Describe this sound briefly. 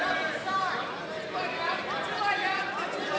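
Spectators' voices talking and calling out over one another, echoing in a large gymnasium.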